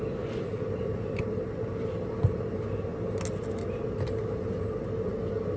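A steady hum under a faint hiss, with a few light clicks and taps of spice jars and a metal measuring spoon, and one sharper knock about two and a half seconds in.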